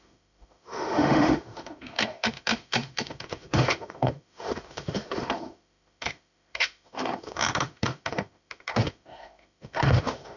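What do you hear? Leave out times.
A wooden shipping crate being unpacked by hand: a utility knife cuts the plastic strapping and cardboard, and the wooden slats are handled and pulled loose, giving a scattered series of knocks, clicks and thunks.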